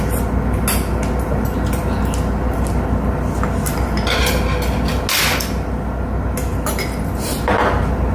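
Metal spoons and chopsticks clinking against bowls and dishes while eating, with one loud clink about five seconds in and two quick clinks near the end, over a steady low hum.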